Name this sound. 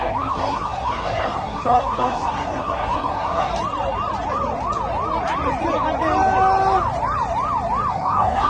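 ambulance siren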